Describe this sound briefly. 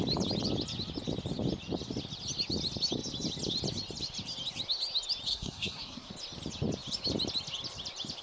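A flock of American goldfinches twittering and singing in a long run of rapid, high chirps and warbles.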